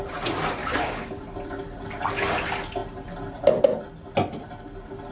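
Water poured from a cup over a small wet dog in a bathtub to rinse out the shampoo, splashing down twice, followed by a few sharp knocks.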